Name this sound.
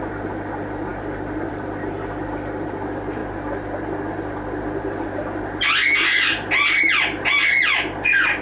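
parrot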